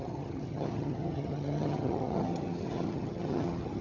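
Car engine revving, its pitch rising and falling.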